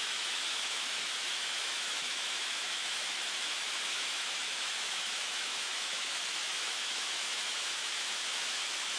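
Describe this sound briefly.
Tall, narrow waterfall spilling down a rock face onto boulders: a steady rushing hiss of falling water.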